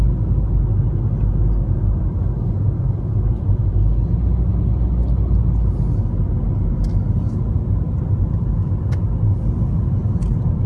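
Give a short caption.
A car driving along a paved road, heard from inside: a steady low rumble of engine and tyre noise at an even pace.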